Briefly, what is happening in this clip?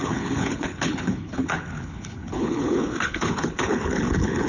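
Skateboard wheels rolling on rough asphalt, broken by repeated sharp pops, clacks of the board and landings as tricks are done again and again.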